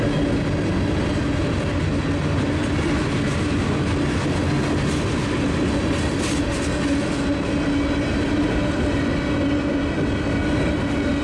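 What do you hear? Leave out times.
Freight train cars rolling steadily past over a grade crossing, their wheels rumbling and clacking on the rails, with a steady low tone running underneath.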